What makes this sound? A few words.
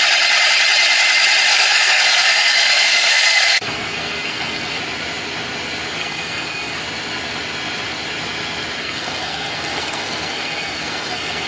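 milling machine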